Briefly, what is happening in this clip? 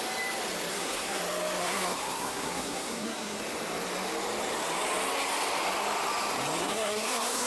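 Street traffic noise.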